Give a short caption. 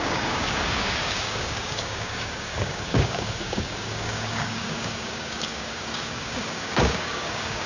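A taxi's engine running steadily.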